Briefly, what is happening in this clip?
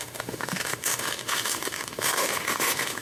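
Foil wrapper of a trading-card pack crinkling and tearing as it is opened by hand.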